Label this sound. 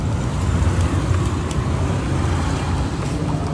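traffic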